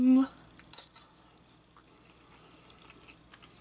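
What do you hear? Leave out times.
Metal spoon clinking and scraping against a bowl as food is scooped up.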